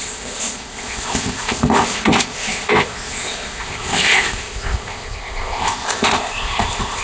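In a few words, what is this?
shovel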